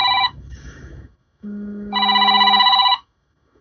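Telephone ringing for an incoming call: a short ring, then a longer trilling ring about two seconds in, with a low hum starting just before it.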